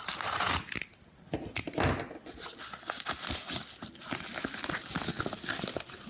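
A small plastic mailing package being torn open by hand, its wrapping ripping and crinkling in irregular bursts with sharp clicks.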